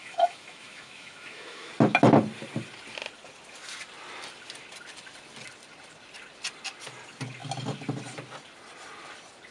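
A loud clatter of several knocks about two seconds in, then soft wet scraping and clicks of a putty knife spreading filler putty on cardboard.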